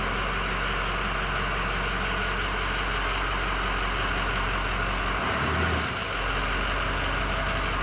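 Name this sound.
diesel truck engine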